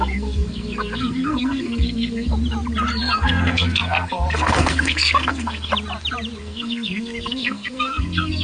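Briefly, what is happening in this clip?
A flock of native village chickens clucking as they feed together on scattered grain, many short calls overlapping.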